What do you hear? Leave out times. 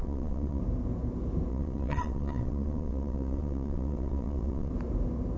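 Steady engine and road noise inside a moving car's cabin, with a low hum underneath.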